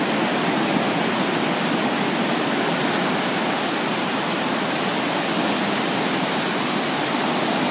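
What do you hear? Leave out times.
Ocean surf: low waves breaking and washing up the sand in a steady rush, swelling a little louder now and then.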